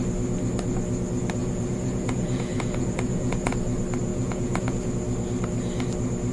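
Plastic stylus tip tapping and ticking on a tablet's glass screen while writing, about a dozen sharp, irregular ticks, over a steady electrical hum and a faint high whine.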